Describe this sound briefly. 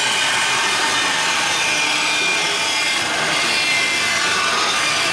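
Woodworking tools sawing and rubbing on timber, giving a continuous, steady noise with no breaks.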